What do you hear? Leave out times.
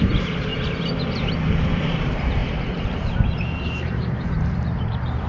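Wind rumbling over the camera microphone on an open kayak.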